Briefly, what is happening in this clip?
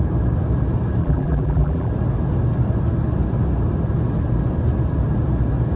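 Steady cabin noise of an Embraer 195 airliner in flight, heard from a window seat beside the engine: a loud, even low drone of the turbofan engines and airflow.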